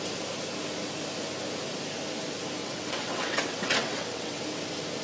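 Steady fan-like hiss with a faint hum, and two light clicks a little past halfway.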